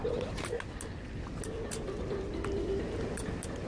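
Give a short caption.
Metal spoon clinking and scraping against a stainless steel bowl as bibimbap is mixed, in many quick irregular clinks. A low wavering hum runs underneath.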